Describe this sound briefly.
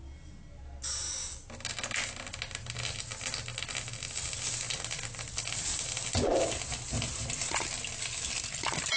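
Tap water running into a plastic basin in a stainless steel sink while raw shrimp are rinsed by hand.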